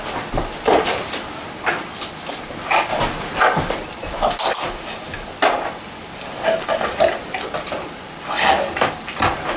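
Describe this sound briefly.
A young dog moving about during trick training, with small animal noises and about a dozen short clicks and knocks.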